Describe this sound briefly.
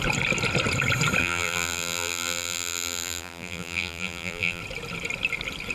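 Scuba diver breathing through a regulator, heard underwater.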